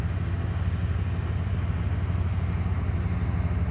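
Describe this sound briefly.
Norfolk Southern diesel-electric freight locomotives pulling a train out of the yard under power, a deep steady engine drone that grows louder as the units pass.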